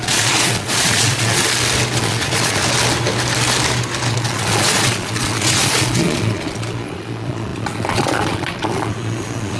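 Thin plastic carry bag crinkling and rustling in repeated bursts as fried gathiya snack is taken out of it onto a plate, with one more rustle near the end.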